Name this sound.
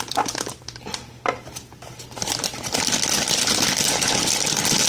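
plastic bag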